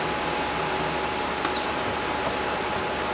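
A Nikon SB-900 speedlight fires at full power about one and a half seconds in: a faint click and a brief high whine that falls in pitch, over steady low room hiss.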